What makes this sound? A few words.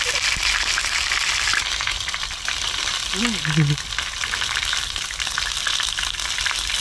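frying oil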